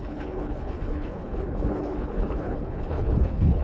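Wind blowing on the microphone during a chairlift ride, a steady low rush with a faint steady hum beneath it.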